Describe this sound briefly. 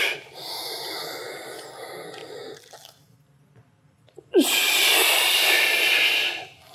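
A man breathing hard and in rhythm during a push-up exercise.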